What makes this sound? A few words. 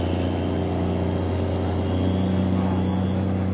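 diesel truck engine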